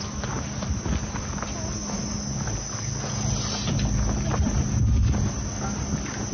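Steady high-pitched buzzing of summer cicadas, with scattered footsteps and a low thump about four and a half seconds in.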